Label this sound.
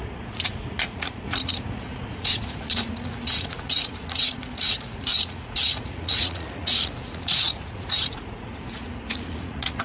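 ratchet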